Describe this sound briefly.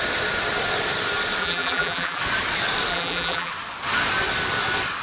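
Angle grinder cutting into the rim of a large turned hardwood piece.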